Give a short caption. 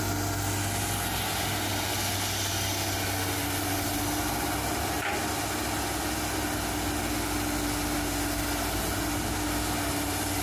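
Hitachi hydraulic excavator's diesel engine running steadily under load as it digs and swings wet soil, with a few brief sharp knocks.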